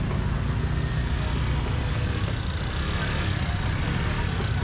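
Small motorbike engines running at low speed close by, a steady low rumble with a wash of market background noise above it.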